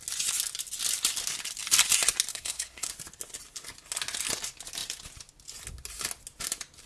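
Hockey card pack wrapper being torn open and crinkled by hand, a dense crackling that is loudest about one and a half seconds in and thins out near the end.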